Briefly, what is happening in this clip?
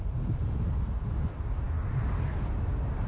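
Wind buffeting the microphone of a moving car, a steady low rumble with road noise underneath.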